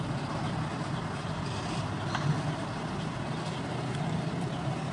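A steady low mechanical drone in the background, with one brief click about two and a half seconds in.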